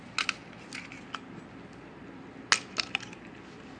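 Small clicks and taps of a plastic cap-launcher bottle opener being fitted over a glass beer bottle's crown cap, then one sharp, loud click a little under three seconds in, followed by two lighter clicks: the cap being levered off and caught in the launcher.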